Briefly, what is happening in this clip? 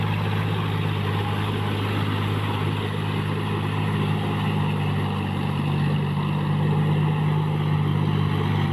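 John Deere 5045D tractor's three-cylinder diesel engine running steadily as the tractor churns through paddy-field mud on cage wheels.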